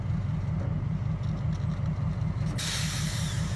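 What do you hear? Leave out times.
Diesel switcher locomotive running steadily as it pulls a passenger car across a steel girder bridge, its wheels clicking over the rail joints as it draws near.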